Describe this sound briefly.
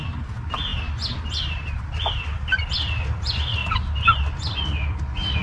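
Backyard chickens: older chicks peeping over and over in short falling calls.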